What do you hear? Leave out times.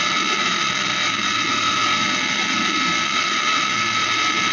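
Milling machine running steadily.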